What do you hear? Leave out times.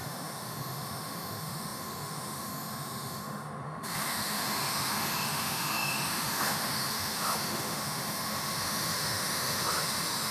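Start-2A CNC plasma cutter cutting 3 mm mild steel plate.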